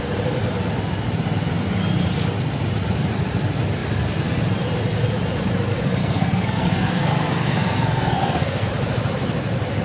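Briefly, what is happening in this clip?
Steady drone of motorcycle and car engines in slow-moving rally traffic.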